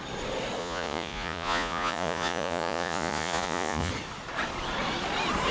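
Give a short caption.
Several electric RC monster trucks driving on dirt, their brushless motors whining up and down in pitch as they speed up and slow down, with tyres scrabbling on the dirt.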